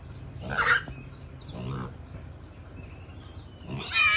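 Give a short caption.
Black piglet grunting: quick runs of short grunts in three bursts, with pauses between.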